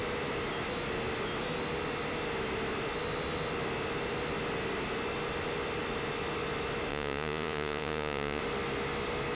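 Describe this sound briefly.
Syma X5C quadcopter's small brushed motors and propellers whining loudly and steadily, heard from on board the drone, the pitch wavering slightly up and down as it flies.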